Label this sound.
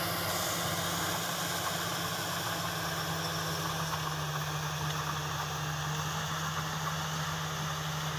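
heavy machinery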